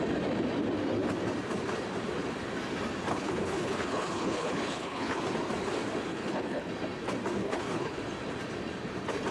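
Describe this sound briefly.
Freight train cars rolling past, steel wheels clicking over rail joints in a steady clickety-clack above a continuous rumble.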